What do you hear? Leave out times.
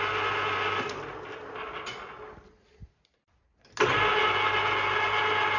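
Ferm FM760/300T metal lathe running, a steady motor hum with gear whine.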